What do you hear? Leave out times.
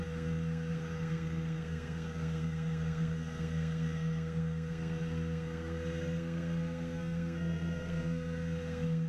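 Engine and pusher propeller of a flying-boat microlight trike droning steadily in flight.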